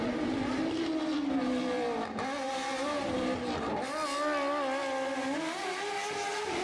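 Rally car engine revving hard, its pitch climbing and dropping several times as it shifts and lifts off, with a brief burst of hiss about four seconds in.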